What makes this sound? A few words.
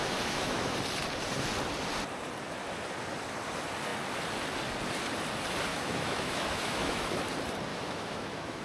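river rapids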